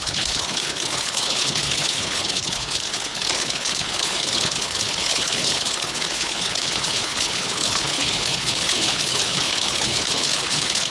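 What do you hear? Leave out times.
Heavy storm rain, perhaps with hail, beating steadily and densely on a car's roof and windscreen, heard from inside the car.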